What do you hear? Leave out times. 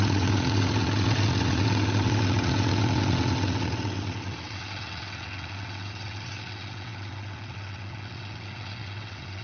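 Fiatagri 60-66's three-cylinder Iveco diesel engine running steadily under mowing load.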